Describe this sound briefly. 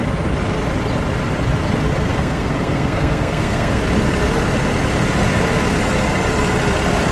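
Diesel engine of a MAN TGA 18.530 tractor unit with a tipper trailer, running and growing gradually louder.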